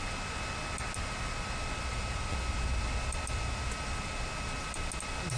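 Computer mouse and keyboard clicks, about ten short sharp clicks in small groups, over a faint steady hum.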